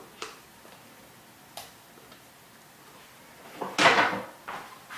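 Kitchen handling noises: a few light sharp clicks and knocks, then a louder, longer noise about four seconds in, followed by a couple more knocks.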